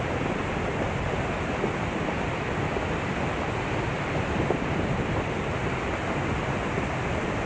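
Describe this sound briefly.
Mountain torrent in flood: a wide river of muddy floodwater rushing and churning over a concrete step, making a steady, loud rushing noise with no let-up.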